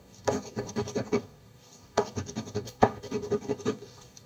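Scratch-off lottery card being scratched with a small round scraper, the latex coating rubbed away in quick short strokes. The scratching comes in three bursts with short pauses between them.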